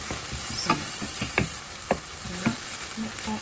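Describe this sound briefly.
Chopped tomatoes sizzling in oil in a stainless-steel frying pan while a wooden spoon stirs them, knocking and scraping against the pan at irregular moments over a steady sizzle.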